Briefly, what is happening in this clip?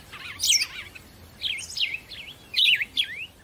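Birds chirping.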